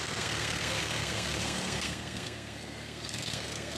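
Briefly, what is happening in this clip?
Mahindra farm tractor's diesel engine labouring under load as it tows a loaded trolley through deep mud.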